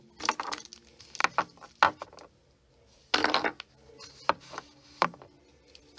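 Irregular clicks and knocks of a plastic bottle and its flip-top cap being handled, with a short louder rustle about three seconds in.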